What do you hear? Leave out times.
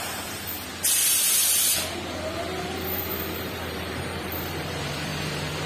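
ČD class 362 electric locomotive at the platform.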